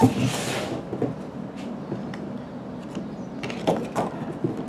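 A cardboard shoe box and the sneaker being handled and moved: a rustle in the first second, then scattered light knocks and scrapes of cardboard, the clearest about four seconds in as the box is lifted.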